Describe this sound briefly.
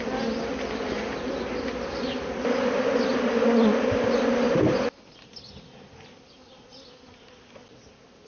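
A mass of honeybees buzzing around open hives: a steady hum, broken by a few sharp knocks.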